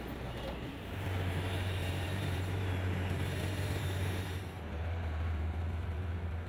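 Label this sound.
asphalt paver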